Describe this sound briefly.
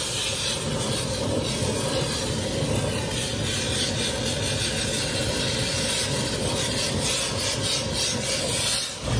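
Oxy-fuel torch flame hissing steadily while it melts casting metal in a crucible.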